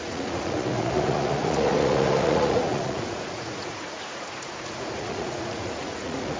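Heavy rain pouring down with strong wind gusting through it; the gusts swell about one and a half seconds in and again near the end, each carrying a hollow tone that rises and falls.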